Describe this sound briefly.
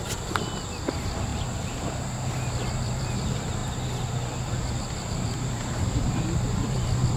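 A car engine running.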